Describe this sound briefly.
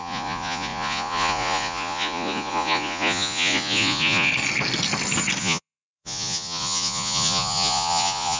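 G-scale model train running along garden track: a steady whine from the locomotive's electric motor and gearing, with rapid irregular clicking and rattling of the wheels over the rails and joints.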